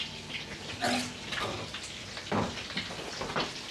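Kitchen handling sounds: several knocks and clinks, the loudest about two and a half seconds in, over a faint steady hiss.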